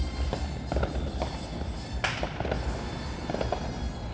George St, Flushing, NY, USA - Ridgewood neighborhood celebrating the 4th of July.
Ridgewood neighborhood celebrating the 4th of July.
New York, USA, 4 July 2019